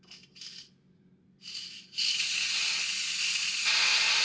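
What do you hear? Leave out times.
Electric pressure cooker's steam release valve being opened to let off the remaining pressure: a couple of short sputtering spurts.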